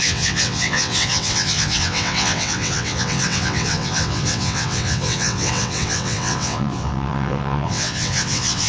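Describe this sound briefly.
Hand-held sandpaper rubbed back and forth along a split bamboo slat in quick, even strokes, smoothing its sharp edges before painting.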